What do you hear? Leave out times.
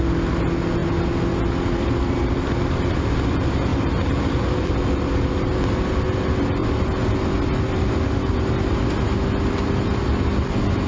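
A Spec Miata's 1.6-litre four-cylinder engine under hard acceleration.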